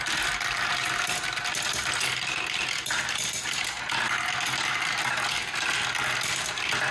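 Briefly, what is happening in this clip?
Glass marbles rolling and clattering through a clear plastic marble run. The sound is a continuous rattle of small clicks as they bounce down the stepped tracks, turn the paddle wheels and circle the funnel.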